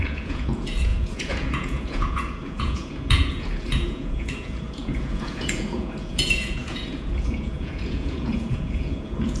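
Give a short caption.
Metal fork clinking and scraping on a plate of food, with wet chewing and mouth sounds between, heard as scattered short clicks and smacks.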